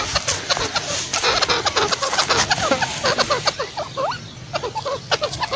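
Grey francolin giving many soft, quick clucks and short chirps.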